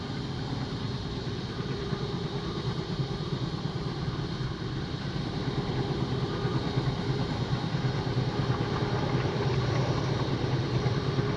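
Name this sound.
diesel locomotive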